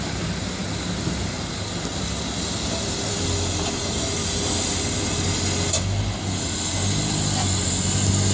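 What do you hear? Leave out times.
Sand-laden diesel dump trucks running on a dirt road, engine note rising and falling as they work, with a few sharp clacks along the way.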